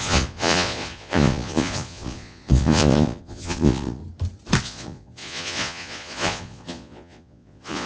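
A desktop computer tower being handled and laid down: a string of knocks and thumps, the loudest about a second in and again about two and a half seconds in.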